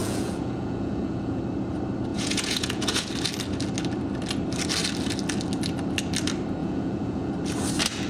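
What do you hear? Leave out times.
A hand stirring through a plastic box of loose metal screws and bolts.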